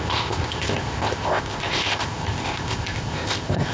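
Hollow plastic wiffle ball bat striking the ball: one sharp crack about a third of a second in. Scattered faint taps and scuffs follow over a steady low hum.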